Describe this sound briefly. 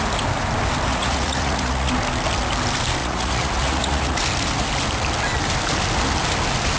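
Wind blowing on the microphone, a steady low rumble, over the wash of lake water.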